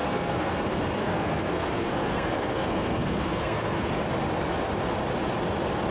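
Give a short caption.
Jet airliner engines running steadily: an even rush of noise with a faint high whine on top.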